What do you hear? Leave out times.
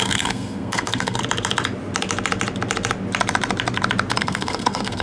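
Typing on a custom Alais R2 mechanical keyboard with a carbon fiber plate, Hyperglide Brown tactile switches on extreme slow springs, and GMK keycaps. The keys go down in about four quick runs of clicks with short pauses between them.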